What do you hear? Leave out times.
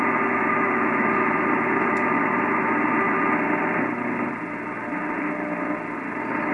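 AM broadcast-band audio from an SDRplay RSP2 receiver running CubicSDR, tuned across the band.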